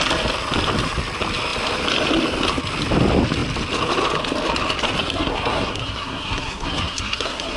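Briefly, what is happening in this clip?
Polygon Siskiu D5 full-suspension mountain bike descending a dirt trail: tyres rolling on dirt and the bike rattling over rough ground, with louder patches of knocking, and wind on the microphone throughout.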